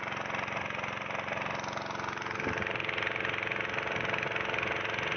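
Small engine of a portable motor pump running steadily, driving water through the hose to irrigate.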